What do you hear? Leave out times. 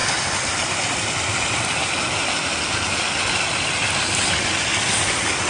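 Steady rush of water pouring over a small spillway in a landscaped drainage channel.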